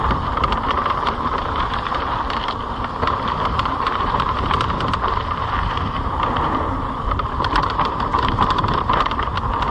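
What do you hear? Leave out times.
Mountain bike ridden fast down a dirt flow trail: wind buffeting the microphone and tyres rolling over the dirt, with many small rattles and clicks from the bike and a steady buzz.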